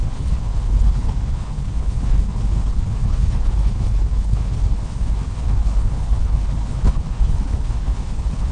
Berlin, Tempelhofer Feld - former shooting range, ambience
01:00 Berlin, Tempelhofer Feld
Deutschland, 2 June 2020, 01:00